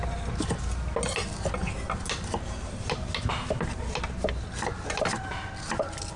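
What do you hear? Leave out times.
Kitchen knives cutting garlic and bell peppers on wooden cutting boards.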